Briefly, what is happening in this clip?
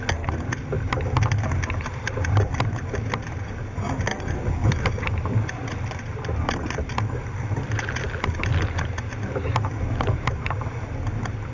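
Wind buffeting the microphone and water rushing past the hull of an 18ft skiff sailing fast, a loud, uneven low rumble with scattered splashes and crackles.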